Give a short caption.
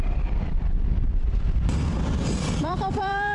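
Motorcycle ride through traffic: loud wind rumble on the microphone over the bike's running engine and surrounding traffic.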